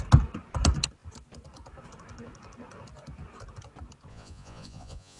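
Typing on a computer keyboard: a quick run of louder key clicks in the first second, then fainter, scattered keystrokes.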